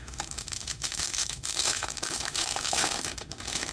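Foil wrapper of a trading-card pack being torn open and crinkled by hand: a dense, crackling rustle that grows louder through the middle and stops just before the cards come out.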